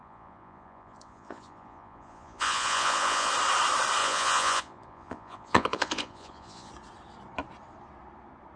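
Fengda starter-kit airbrush spraying paint: a steady hiss of air and paint about two seconds long, starting about two and a half seconds in and cutting off sharply. About a second later comes a quick run of small clicks.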